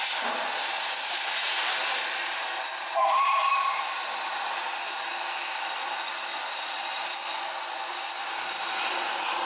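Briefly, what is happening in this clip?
Steam locomotive hissing steam steadily.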